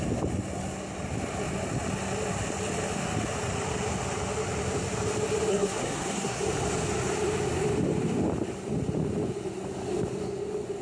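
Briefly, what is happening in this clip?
Personal watercraft engine running steadily at high revs to drive the water jet of a Jetovator, with the hiss and rush of spray from the jet nozzles. Its pitch wavers.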